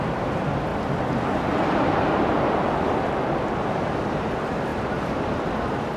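Rushing, churning water of a boat's wake on the river, swelling about two seconds in and then easing off.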